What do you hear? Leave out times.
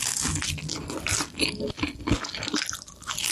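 Close-miked biting and chewing of crispy thin-crust pizza, with a dense crackle of crunches as the crust breaks between the teeth.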